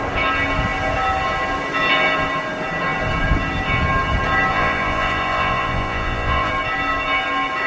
Mistrzejowice Bus Depot, Kraków, Poland - (881) Bells
Recording of bells from near church caught accidentally while passing through bus depot.
Recorded with Olympus LS-P4
6 January 2022, 12:00